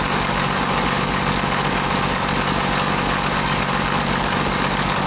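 John Deere 300B loader backhoe's engine running steadily at idle, driving its hydraulic pump under pressure. It starts abruptly a fraction of half a second in and holds an even, unchanging note.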